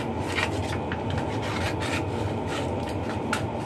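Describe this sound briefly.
Hands handling something out of sight: light rubbing with scattered small clicks and taps, over a steady low background hum.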